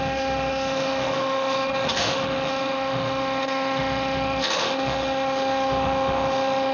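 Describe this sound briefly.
A steady hum of several held tones.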